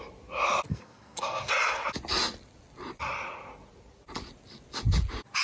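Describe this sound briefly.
A man's breathy, huffing vocal noises in short irregular bursts.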